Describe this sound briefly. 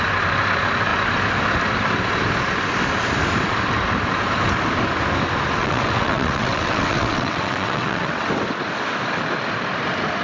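Scania R500 V8 diesel truck with an open exhaust pipe running as it drives past.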